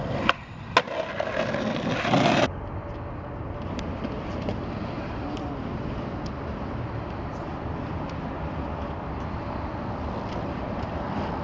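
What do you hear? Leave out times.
Skateboard wheels rolling on concrete with a few sharp clacks of the board.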